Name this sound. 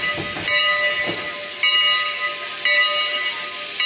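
steam locomotive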